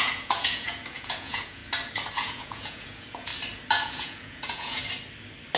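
Steel spoon scraping and clinking against stainless steel vessels while scraping thick chilli paste out into a bowl of flour: a string of irregular scrapes and clinks, with one sharper clink near the end.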